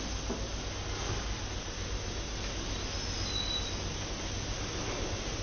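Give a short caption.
Robotic palletizing line for 5-litre water bottles running: a steady low machine hum with scattered light knocks.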